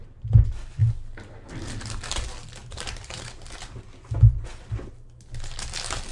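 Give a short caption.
Foil wrappers of trading card packs being torn open and crinkled by hand, in repeated stretches of crackly rustling.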